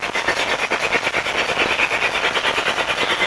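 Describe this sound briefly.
Hand-drill friction fire: a wooden spindle spun between the palms grinding in the notch of a wooden hearth board, a faint, steady dry rubbing of wood on wood to build heat for an ember.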